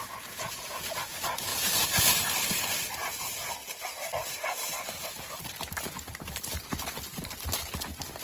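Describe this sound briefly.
Hounds panting and scrambling through dry leaf litter alongside a walking horse.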